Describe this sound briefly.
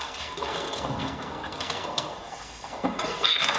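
Workshop handling noise.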